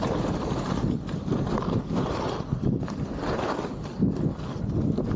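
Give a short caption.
Skis sliding and scraping over groomed snow at speed, the noise swelling and easing unevenly through the turns, mixed with wind buffeting the microphone.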